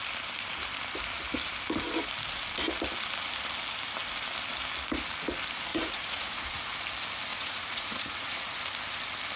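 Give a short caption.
Chicken and pork pieces sizzling steadily as they fry in a stainless steel pan.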